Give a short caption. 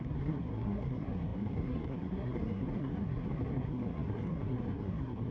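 Motorcycle engine running at steady mid-range revs on the move, its pitch drifting slowly up and down with the throttle, under a continuous rush of wind and road noise.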